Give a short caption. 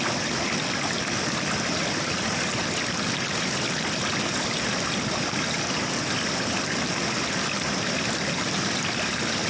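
Steady rushing of a swollen, flood-season river.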